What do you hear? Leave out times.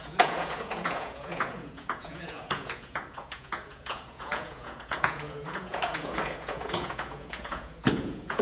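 Table tennis balls being hit in a multiball drill.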